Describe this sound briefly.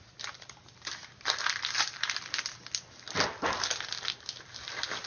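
Plastic candy wrappers crinkling in quick, irregular crackles as a toddler rummages through a wicker basket of wrapped sweets.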